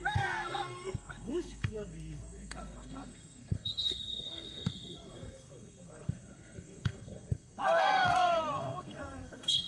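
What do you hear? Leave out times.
Jokgu match play: the ball being kicked and bouncing on the court in sharp thuds, with players calling out to each other. Several short, high whistle blasts come through at intervals.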